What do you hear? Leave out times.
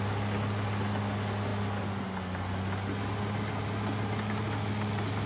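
Caterpillar D6R XL bulldozer's diesel engine running under load as the blade pushes through brush, a loud steady drone.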